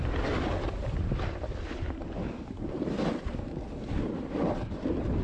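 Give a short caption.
Wind buffeting the microphone of a skier's camera during a fast run.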